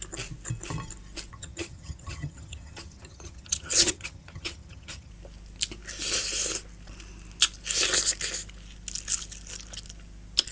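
Close-miked eating by hand: chewing with many small wet mouth clicks, and three louder noisy bursts about four, six and eight seconds in as food is taken from the fingers into the mouth.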